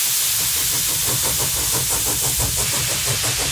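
Steady hiss of escaping steam, with a faint, fast, regular pulsing underneath it.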